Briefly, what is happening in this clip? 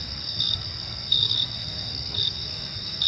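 Tropical forest insects.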